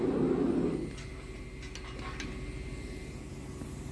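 Tanker truck's engine running steadily, with a short rushing noise in the first second and a few light clicks about two seconds in.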